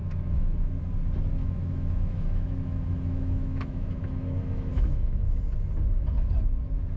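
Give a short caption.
Caterpillar 335 excavator's diesel engine running under load, with scattered sharp knocks and clanks.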